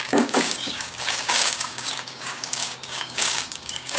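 Plastic bag and shrink wrap crinkling and rustling as they are handled and pulled off a new shovel, with irregular scrunches. A sharp knock comes about a third of a second in.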